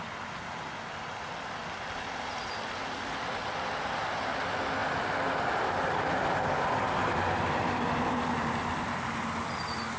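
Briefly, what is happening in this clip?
A road vehicle passing.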